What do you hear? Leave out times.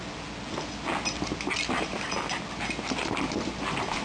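Small Chuggle puppy (a chihuahua–pug–beagle mix) scampering and scrabbling about the room.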